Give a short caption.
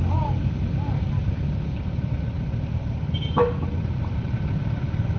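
A motor vehicle engine running steadily with a low rumble, under indistinct bystanders' voices.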